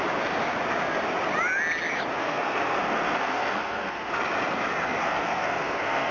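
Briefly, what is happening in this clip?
Ocean surf breaking and washing up the beach: a steady, loud rush of waves.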